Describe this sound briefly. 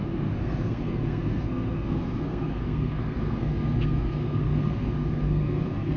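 A steady low hum with a faint rumble under it, unchanging throughout.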